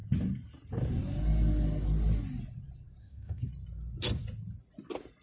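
A car's engine speeding up and then easing off, heard from inside the car as it drives, with its pitch rising and falling. A few sharp knocks come near the end.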